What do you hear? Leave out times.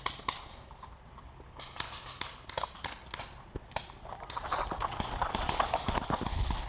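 Running footsteps thudding on a dirt forest floor.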